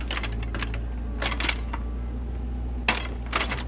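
CAT 304CR mini excavator's diesel engine running steadily, with clusters of sharp clanks and clicks about one and a half and three seconds in as the bucket works against a log.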